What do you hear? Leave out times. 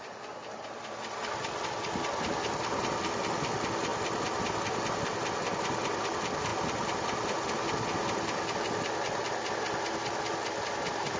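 Whipple-supercharged 5.3L LS V8 idling steadily, fully warmed up, with a rapid, even ticking from its rebuilt valve train (hydraulic roller lifters, trunnion rockers) that stands out above the rest of the engine.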